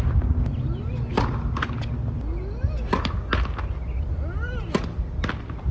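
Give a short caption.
Tennis serves being hit.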